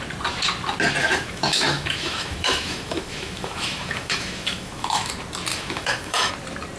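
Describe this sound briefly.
Chopsticks and spoons clicking and clinking against ceramic bowls, a glass dish and clam shells in irregular sharp taps during a meal.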